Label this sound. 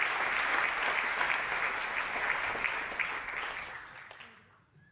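applause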